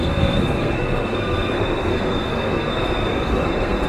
Warsaw, Okecie airport - new areas of the airport
(binaural) exploring new areas of the Okecie airport that I haven't seen yet. long corridors with escalators, train platform with an idling train, exit towards bus station, elevator, empty waiting rooms, observation deck. (sony d50 + luhd PM-01 bin's)
Warszawa, Poland, 5 November 2015, 09:37